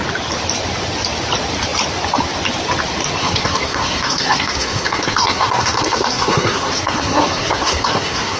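A fox eating egg from an enamel bowl: faint, quick wet clicks of lapping and chewing, busier around the middle.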